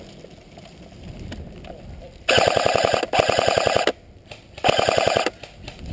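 Airsoft electric rifle firing on full auto at close range: three bursts of rapid, evenly spaced shots, two back to back about two and a half seconds in and a shorter one about two seconds later.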